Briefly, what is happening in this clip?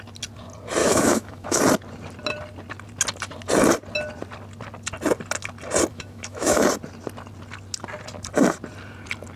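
Close-miked eating of glass noodles in a spicy-sour broth.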